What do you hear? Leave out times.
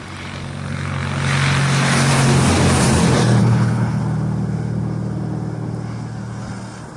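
A vehicle passes on a wet road.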